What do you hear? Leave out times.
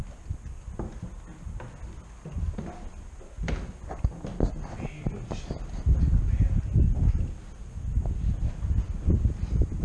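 Irregular footsteps and thumps, with debris crunching underfoot, on a rubble-strewn floor and wooden stairs.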